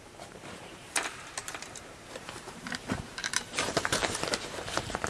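Movement noise as people start walking: a quick, irregular run of small clicks and rustles, sparse at first and denser from about halfway through.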